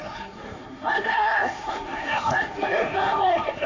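Speech only: men's voices talking, with other voices in the background.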